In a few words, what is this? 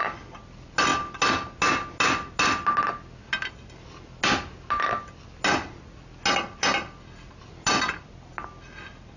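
hammer on anvil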